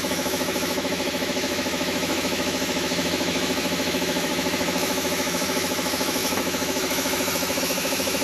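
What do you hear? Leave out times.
Paint spray gun hissing continuously as it coats a stack of brake pads black, over the steady hum of the machine feeding it, most likely an air compressor.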